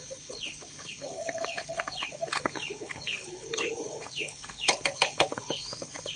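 Chickens clucking, with a steady run of short, high, falling chirps about two a second.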